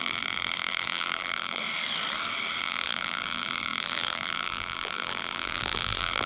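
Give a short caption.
Handheld electric animal clippers running with a steady high whine while cutting the long hair of a cow's tail switch.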